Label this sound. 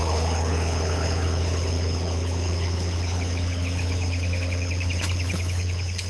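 insect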